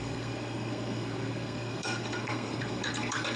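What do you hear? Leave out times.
Metal spoon clinking against a glass measuring cup while vegetable base is stirred into warm water.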